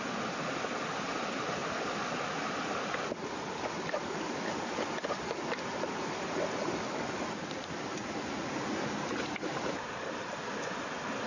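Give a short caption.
Steady rushing of a stream flowing over rocks, changing slightly in tone a few times.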